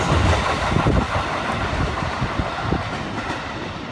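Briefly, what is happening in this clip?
JR East 205 series 5000 electric train pulling away: its VVVF inverter-driven traction motors whine, rising steadily in pitch as it accelerates. The running noise grows as the cars pass.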